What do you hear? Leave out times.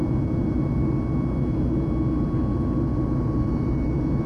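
Boeing 737 MAX's CFM LEAP-1B jet engines heard from inside the cabin in flight: a steady, even roar with a faint high whine running through it.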